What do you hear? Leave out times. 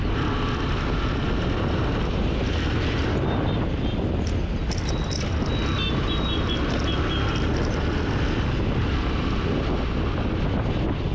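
Road traffic noise with wind rumbling on the microphone while travelling through city streets, steady throughout.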